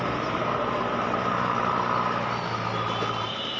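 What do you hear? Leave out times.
Motorcycle riding in dense city traffic.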